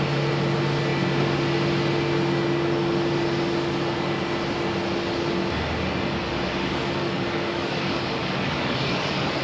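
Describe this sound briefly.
Jet airliner engines running steadily: a continuous rushing noise with a few steady whining tones through it.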